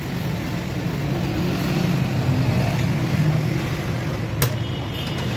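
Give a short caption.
Steady low rumble of a running motor vehicle.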